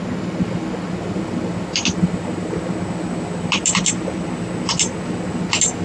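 Computer mouse clicks, short and sharp: one about one and a half seconds in, a quick run of four about three and a half seconds in, then two quick pairs near the end.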